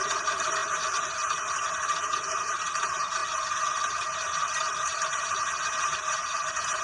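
Steady rain, an even hiss with no thunder heard.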